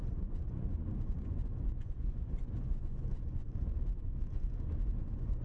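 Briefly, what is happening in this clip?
Steady, loud low rumble of a car driving, heard from inside the cabin.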